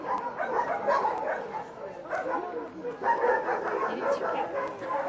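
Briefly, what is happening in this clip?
Dogs barking and yipping in a dense, overlapping chorus of short calls.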